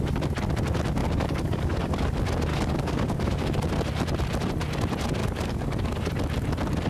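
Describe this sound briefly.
Motorcycles at road speed: heavy wind noise on the microphone over the steady low drone of engines.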